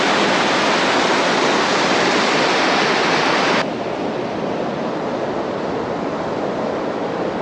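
Steady rush of river water over rocks in a rapid. About three and a half seconds in it drops to a quieter, duller steady rush, and the sound cuts out briefly near the end.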